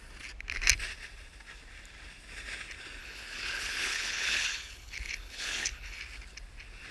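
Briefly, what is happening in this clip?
Snowboard sliding and carving on snow: a hissing scrape that swells and fades with each turn, over a low wind rumble on the pole camera's microphone.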